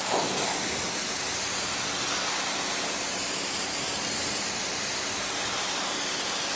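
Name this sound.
water spray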